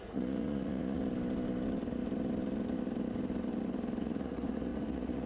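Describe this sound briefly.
KTM motorcycle engine running under way.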